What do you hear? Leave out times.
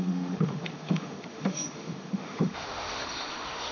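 Small rowing boat on a river.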